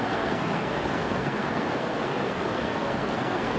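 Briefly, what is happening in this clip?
River rapids rushing over rocks.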